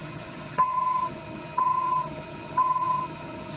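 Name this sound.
cockpit alarm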